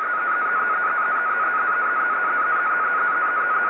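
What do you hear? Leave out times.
NAVTEX marine safety broadcast received by radio: a fast, even warble between two close data tones over a bed of radio static.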